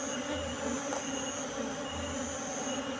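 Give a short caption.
A large colony of Asian honey bees (Apis cerana) buzzing steadily as the swarm is shaken off cardboard into a wooden hive box.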